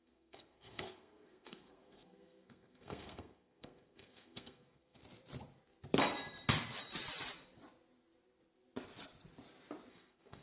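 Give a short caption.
A cardboard shipping box being opened by hand: scattered scrapes and knocks of cardboard flaps and packaging.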